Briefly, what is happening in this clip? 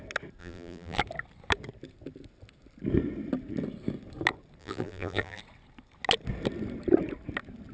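Muffled water sloshing and swishing heard underwater through a camera housing.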